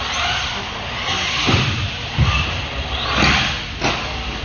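Schumacher Cougar LD2 1/10 electric off-road buggy running laps on a carpet track: motor whine and tyre noise rising and falling with the throttle, with a few thumps as it lands off the jumps.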